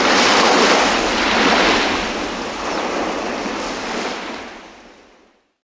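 Ocean surf: a rushing wash of waves that swells and ebbs, then fades out about five seconds in.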